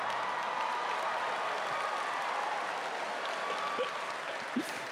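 Live theatre audience applauding after a joke, a steady round of clapping that eases off slightly toward the end.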